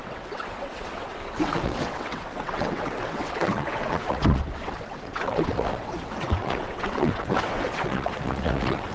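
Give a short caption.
Kayak paddling on a river: irregular splashes of paddle strokes in the water.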